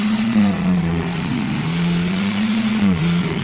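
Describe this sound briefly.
Off-road 4x4 SUV's engine working under load.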